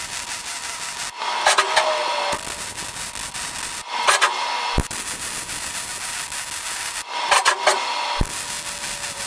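Arc welding a steel top plate onto a dump-truck brake drum: a steady crackling hiss from the arc, laid down as several separate welds of two to three seconds each, with short breaks between them.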